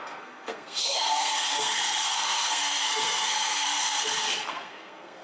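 Schaffner VC12 vertical machining center running: a loud rushing hiss starts suddenly about half a second in, holds steady for a few seconds, then dies away.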